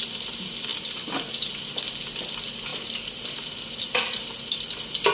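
Food frying in a hot pan, a steady sizzling hiss, with the scattered scrapes and knocks of a utensil stirring it.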